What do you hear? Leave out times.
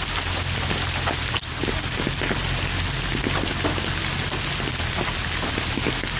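Waterfall water splashing steadily: an even hiss of falling water dotted with many small drips and splashes.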